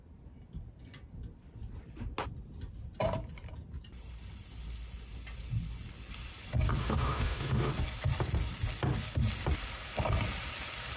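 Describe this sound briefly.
Thin-sliced beef frying in a nonstick pan, sizzling steadily, with utensils stirring and tapping against the pan.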